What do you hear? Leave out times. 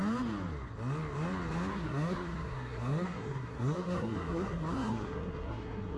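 Snowmobile engine revving hard over and over in quick rises and falls as it is ridden through deep powder snow.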